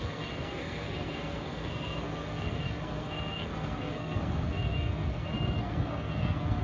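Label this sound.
reversing alarm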